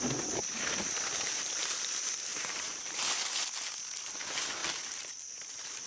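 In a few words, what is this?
leaf litter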